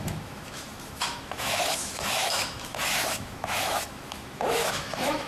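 A Pampered Chef plastic pan scraper rubbed in a series of short, scratchy strokes over a sheet of copy paper laid in wet matte gel medium on a stretched canvas, starting about half a second in. It is burnishing the image-transfer paper down, working out bubbles so that the image makes full contact with the medium and canvas.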